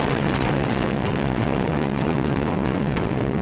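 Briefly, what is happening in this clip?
Implosion of a nine-story post-tensioned concrete parking garage.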